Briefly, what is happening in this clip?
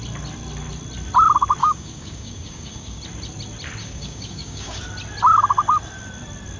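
Zebra dove calling.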